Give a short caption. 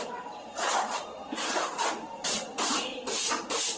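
Trowel scraping skim-coat filler across a ceiling.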